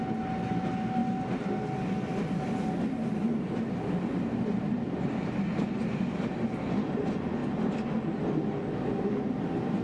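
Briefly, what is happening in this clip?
Train of passenger coaches hauled by Class 47 diesel locomotives rolling past on departure, wheels clattering over the rail joints under a steady rumble. A steady high whine runs over it.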